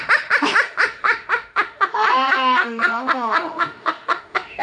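An elderly woman laughing hard, in quick breathy bursts of several a second, with a longer wavering laugh in the middle.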